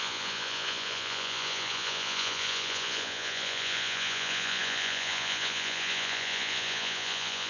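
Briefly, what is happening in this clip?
A multi-jet water fountain's vertical jets splashing steadily into the basin.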